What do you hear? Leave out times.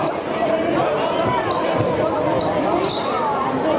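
A basketball being dribbled on a hardwood gym floor, with short sharp bounces, under steady chatter from the spectators in the gym.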